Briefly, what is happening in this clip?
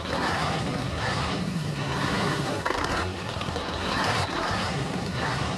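Truck engine running steadily.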